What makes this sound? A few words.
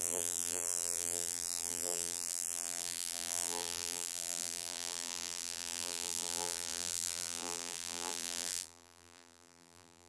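spray gun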